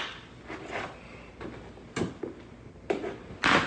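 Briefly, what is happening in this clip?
Hockey stick blade and puck clacking on a shooting pad.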